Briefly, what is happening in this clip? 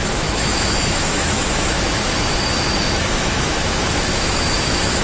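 Steady hiss of pink-type noise, even across the whole range from deep to very high.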